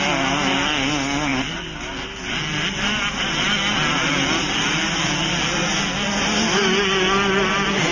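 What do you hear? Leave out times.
Motocross dirt bike engines racing, a buzzing whine that rises and falls in pitch over and over as the riders open and close the throttle through the course.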